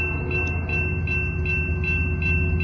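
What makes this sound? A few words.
crossing bell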